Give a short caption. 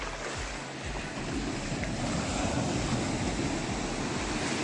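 Sea surf breaking and washing up the beach around the shallows.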